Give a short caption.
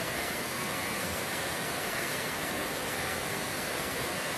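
Mountain stream rushing over boulders and small rapids.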